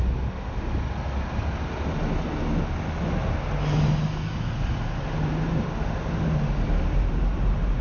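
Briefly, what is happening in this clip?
Hong Kong double-decker electric tram running along its street tracks: a steady low rumble of wheels and motor.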